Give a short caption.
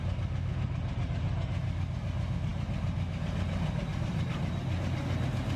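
ALCo WDM3A diesel locomotive's turbocharged 16-cylinder engine working as it climbs toward the listener, growing steadily louder, with a high whine that falls in pitch as it passes.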